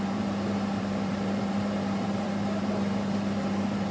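A steady low hum with a faint hiss and no other sound.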